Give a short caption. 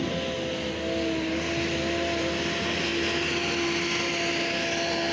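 Bobcat skid-steer loader's diesel engine running steadily at high revs as it drives over fresh asphalt.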